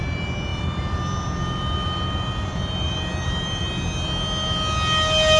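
Radio-controlled float plane's motor and propeller whining in a low pass over the water. The tone slowly rises and grows louder as it approaches, then drops in pitch as it goes by near the end.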